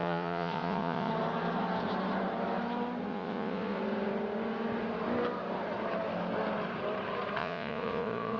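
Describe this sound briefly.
A pack of small saloon race cars racing together, several engines running hard at once, their notes rising and falling through gear changes and corners.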